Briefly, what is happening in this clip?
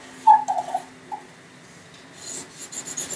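Sharpie marker drawing on paper.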